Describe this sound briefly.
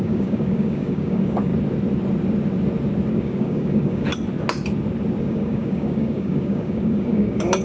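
Steady low room hum.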